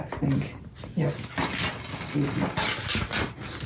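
Plastic DVD case clicking and clacking as it is handled and opened, a run of sharp clicks in the second half, with a paper insert taken out. A short murmured voice sounds at the start.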